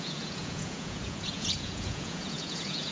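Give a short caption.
Wild birds chirping and trilling over a steady outdoor hiss.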